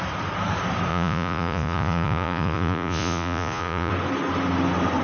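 Steady road traffic noise with the hum of a large vehicle engine and a short hiss about three seconds in.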